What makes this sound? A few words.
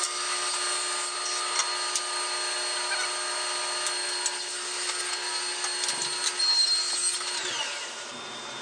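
power saw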